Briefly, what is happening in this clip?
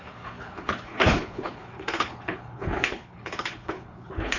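Kawasaki KX250F four-stroke single-cylinder dirt bike being kick-started.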